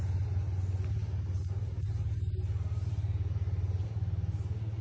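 Motorcycle engine idling steadily, a low even rumble with a fast pulsing beat.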